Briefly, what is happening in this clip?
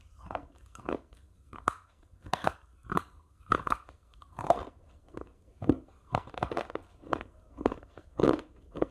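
Thick slate pencil being bitten and chewed.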